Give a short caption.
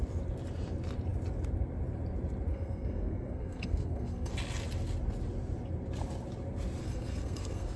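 A man biting into and chewing a burger, faint mouth sounds over a steady low rumble of the car's cabin.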